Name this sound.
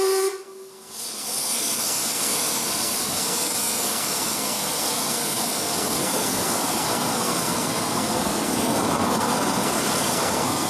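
steam locomotive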